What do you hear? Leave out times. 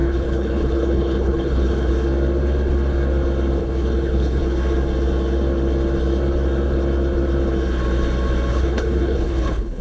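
Genie S-40 boom lift's engine running steadily, with a steady whine on top.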